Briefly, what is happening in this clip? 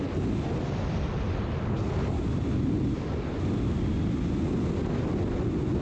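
Snowmobile running at speed along a groomed trail, its engine note under heavy wind rush on the microphone.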